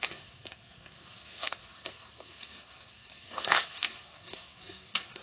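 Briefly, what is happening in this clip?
A metal spatula scrapes and clinks against a metal wok, at irregular intervals, as thick palm-fruit pulp and sugar are stirred while they heat, over a faint steady hiss.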